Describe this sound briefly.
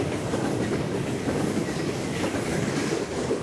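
Double-stack intermodal well cars rolling past: a steady loud rolling noise of steel wheels on rail, with faint brief high squeals now and then.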